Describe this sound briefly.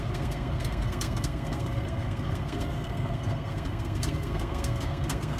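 Rubber-tyred automated people mover (Mitsubishi Crystal Mover) running along its guideway, heard from inside the car: a steady low rumble with a constant motor whine of several held tones, and frequent small clicks and rattles.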